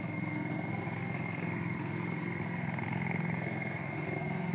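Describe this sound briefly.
MV-22 Osprey tiltrotor's twin turboshaft engines and proprotors running: a steady high whine over a dense low drone with a rapid chop.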